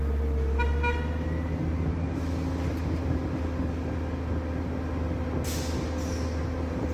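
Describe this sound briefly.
Forklift running and driving.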